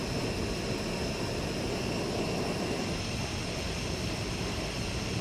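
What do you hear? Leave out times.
Backpacking canister stove on an MSR fuel canister burning with a steady, even rush of gas flame.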